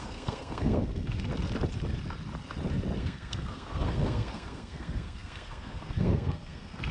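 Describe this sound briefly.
Downhill mountain bike at speed on a dirt forest trail: tyres rumbling over the ground, with wind buffeting the microphone in repeated gusts. Frequent short clicks and rattles from the bike over the rough surface.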